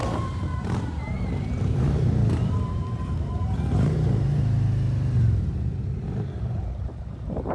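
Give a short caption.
A procession of large touring motorcycles riding past, their engines rumbling.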